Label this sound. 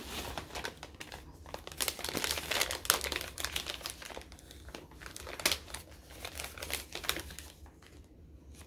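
paper bag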